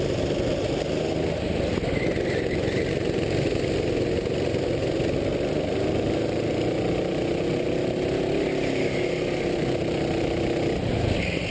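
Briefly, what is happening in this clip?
Racing kart engine under full throttle, its pitch climbing steadily along each straight and falling away as the kart slows for corners.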